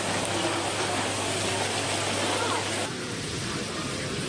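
Beef burger patties sizzling on a hot flat-top griddle, a steady hiss, with crowd chatter behind it. A low hum drops out about three seconds in.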